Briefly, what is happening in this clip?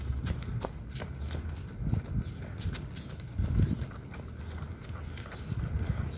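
Jogging footsteps on a concrete sidewalk, a run of short knocks, with low rumbling from the handheld phone's microphone bouncing along as it runs.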